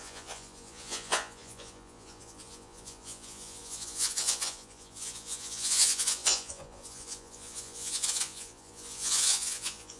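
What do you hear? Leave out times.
Kitchen scissors snipping sheets of dried laver (gim) over a stainless steel bowl.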